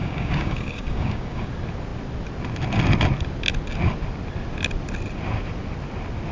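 Fillet knife slicing a rockfish fillet off along the backbone and rib bones: soft scraping and cutting, with a few sharp clicks about halfway through.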